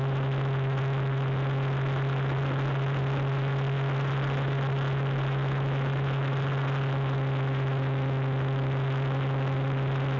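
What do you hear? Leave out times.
Radio-controlled model Pilatus Porter's motor and propeller running steadily in flight at an almost constant pitch, with no change in throttle. It is very loud and close up, heard through a camera mounted on the plane.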